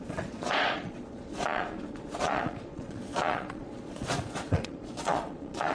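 Kitchen knife chopping red onion finely on a plastic cutting board: sharp knocks of the blade on the board, about one a second, coming a little faster near the end.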